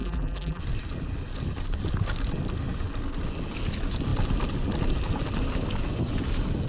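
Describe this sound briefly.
Mountain bike riding fast down a dirt and gravel trail: wind rushing over the camera's microphone and tyres rolling, with frequent short clicks and rattles from the bike over bumps.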